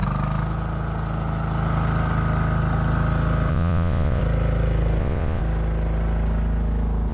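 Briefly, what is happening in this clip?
A portable gasoline welding generator's engine starting.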